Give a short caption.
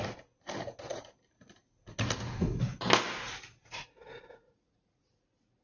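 Handling noise of a key and lock-picking tools: irregular metallic clicks, taps and short scrapes as the key is drawn out of a Dom Plura lock cylinder held in a vise, set down on a wooden tabletop, and a tension wrench and pick are fitted into the keyway. The noise comes in a few louder clusters with quiet gaps between.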